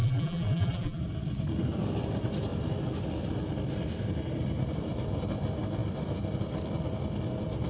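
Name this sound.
gas burner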